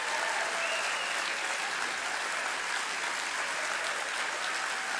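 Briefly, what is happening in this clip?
Large audience applauding, with some cheers and calls over the clapping.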